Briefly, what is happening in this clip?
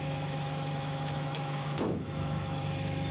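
A 1994 Suzuki Katana GX's four-cylinder petrol engine idling steadily and smoothly.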